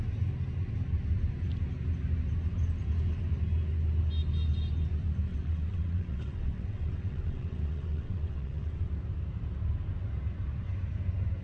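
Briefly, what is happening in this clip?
Steady low rumble of a D19E diesel-electric locomotive's engine as it approaches from a distance hauling a freight train, mixed with city traffic.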